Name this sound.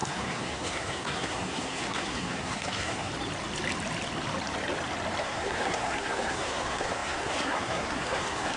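stream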